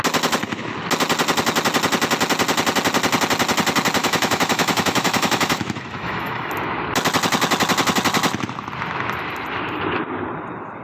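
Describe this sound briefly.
Automatic rifle fired into the air in rapid bursts: two short bursts.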